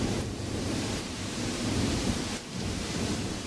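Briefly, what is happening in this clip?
Heavy wind-driven rain and gusting wind in a thunderstorm.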